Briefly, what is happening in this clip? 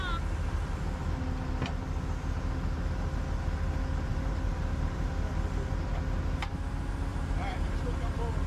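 A vehicle engine running at a steady idle, a constant low drone with a few faint short squeaks over it.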